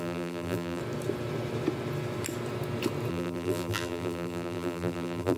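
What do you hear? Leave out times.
Metal spoon scraping and clinking against a plate while rice is scooped up and eaten. The sharp clinks are scattered and irregular, over a steady hum.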